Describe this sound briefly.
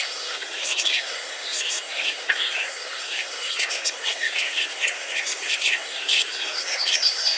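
A flock of budgerigars chattering: a steady stream of short chirps and warbles.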